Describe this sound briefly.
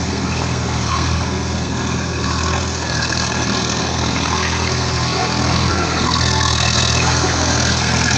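Sonalika tractor's diesel engine running steadily under load while pulling a cultivator through wet mud, with the splash and churn of its tyres in the muddy water.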